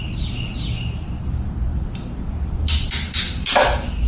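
Locking ratchet crimper clicking four times in quick succession, about three seconds in, as its handles are squeezed to crimp a terminal onto a wire.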